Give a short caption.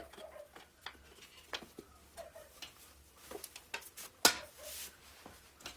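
Handling clicks and metal knocks as a moped seat is set onto its frame socket and bolted down.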